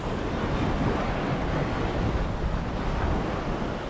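Waves breaking on a sandy beach, mixed with wind blowing across the microphone: a steady rushing noise with a low rumble.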